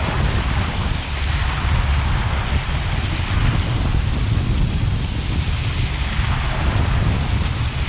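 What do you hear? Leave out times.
A moving motorboat: heavy wind buffeting the microphone and water rushing past the hull.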